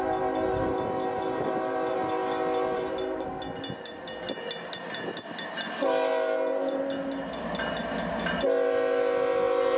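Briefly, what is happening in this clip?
Air horn of a GE ES44AC diesel-electric locomotive (CN 3815) sounding the long, long, short, long grade-crossing signal as the freight train approaches. A rising rumble of the oncoming train comes first and stays under the horn throughout.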